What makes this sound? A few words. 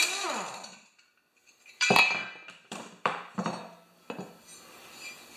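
impact wrench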